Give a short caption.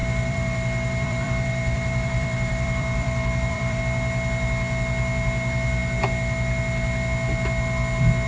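Hot air rework station blowing steadily onto a circuit board to desolder a chip: a constant fan hum with a rush of air.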